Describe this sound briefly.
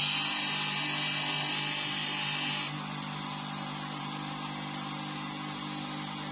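Bench grinder motor running steadily, spinning a felt buffing wheel used to polish a spoon carving knife's blade.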